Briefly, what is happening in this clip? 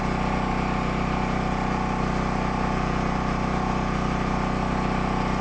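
Champion 3650-watt open-frame (non-inverter) generator running steadily at its governed speed, an even engine drone.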